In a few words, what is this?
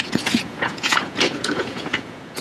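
clicks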